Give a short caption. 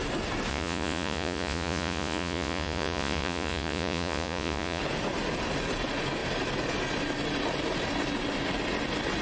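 Freight cars of a long CSX mixed freight train (hoppers and boxcars) rolling steadily past, a constant wheel-and-rail rumble with clickety-clack over the rail joints.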